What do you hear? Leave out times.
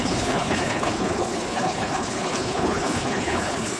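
Hot forging line for nuts running, with mechanical flywheel presses and feed equipment making a continuous clattering rattle. A couple of sharp metal clanks stand out, along with a few short falling squeaks.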